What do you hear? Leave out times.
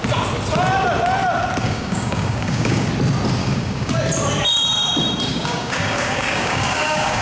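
A basketball bouncing on a hardwood court during play, with sneakers squeaking on the floor. The sound echoes through a large indoor sports hall.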